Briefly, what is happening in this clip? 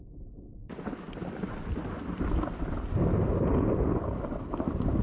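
Thunder from a lightning strike.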